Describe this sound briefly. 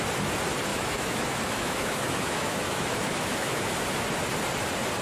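Rushing water: a steady, unbroken wash of noise that does not change in level.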